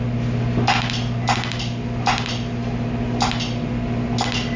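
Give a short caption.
A mole-removal laser handpiece firing in short pulses.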